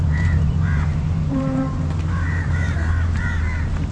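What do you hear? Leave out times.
Crows cawing, short calls repeated throughout over a steady low hum.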